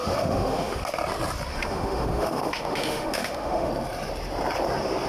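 Skateboard wheels rolling over concrete in a skatepark, with a few sharp knocks of the board scattered through.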